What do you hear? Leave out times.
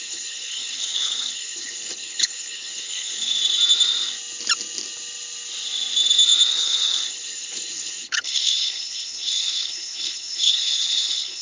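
Mini-lathe running with a steady motor whine while the cutting tool turns an 11-degree taper point onto a steel rod.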